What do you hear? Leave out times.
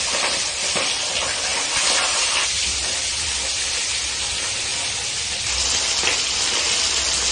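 Rohu fish head frying in hot oil in a steel kadai.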